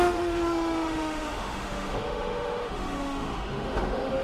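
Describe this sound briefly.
BMW M1 ProCar's 3.5-litre straight-six racing engine heard from inside the cockpit, running hard on track. Its pitch climbs and drops back sharply several times as it changes gear, loudest through the long middle stretch.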